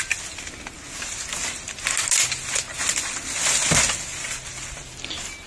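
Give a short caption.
Machete chopping into a tree branch.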